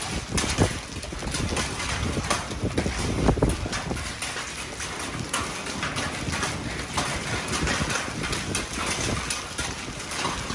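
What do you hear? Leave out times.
Marble-size hail and rain falling onto pavement, a dense, steady crackle of many small hits.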